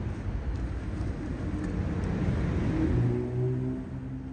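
A motor vehicle's engine running, a low rumble that swells about three seconds in, where a steady engine note comes through.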